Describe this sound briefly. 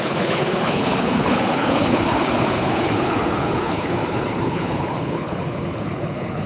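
Southwest Boeing 737-700 on final approach passing low overhead.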